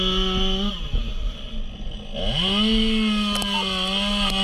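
Two-stroke power saw running at high revs. It falls off about half a second in, then revs back up near the middle and holds steady, as firefighters cut a ventilation hole in the roof.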